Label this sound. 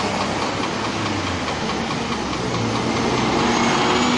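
truck engine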